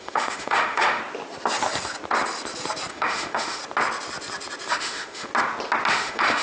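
Chalk writing on a chalkboard: an irregular run of sharp taps and short scratches as letters are written.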